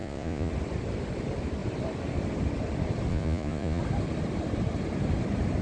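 Steady rushing noise of a brown, flood-swollen river pouring under a road bridge.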